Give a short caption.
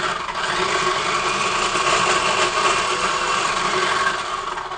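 Mini food processor motor running with its blade chopping juicy cut citrus into pulp, switched on by pressing down on the lid.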